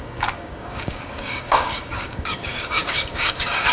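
Wire whisk stirring shredded cheese into a thick cheese sauce in a saucepan: soft scattered ticks, one sharp click against the pan, then quick scraping strokes in the last couple of seconds.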